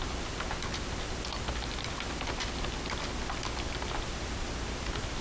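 Computer keyboard being typed on: a quick, irregular run of key clicks as a short sentence is entered, thinning out in the last couple of seconds.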